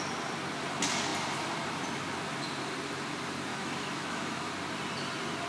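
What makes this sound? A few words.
racquetball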